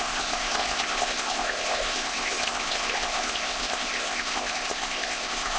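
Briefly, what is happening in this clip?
Small stream flowing, a steady, even rush of water running over stones.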